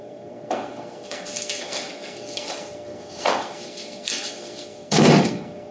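A handful of scattered knocks and clatters from objects being handled, with one much louder thump near the end.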